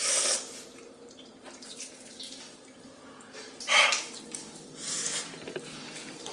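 A man breathing out and sucking in air sharply through his mouth, reacting to spicy food: a short hissing breath just after the start and a stronger one about three and a half seconds in, over a faint steady hum.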